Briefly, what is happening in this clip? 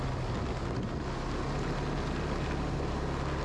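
Snowmobile engine running steadily while riding along a trail, with wind noise on the microphone.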